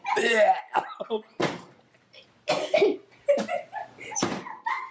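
A man coughing and gagging in a string of short, rough bursts with a few groans, his reaction to a foul-tasting trick jelly bean.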